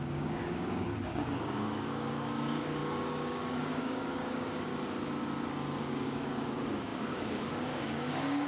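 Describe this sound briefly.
Drag cars' engines revving at the starting line: several engine notes rise and fall together.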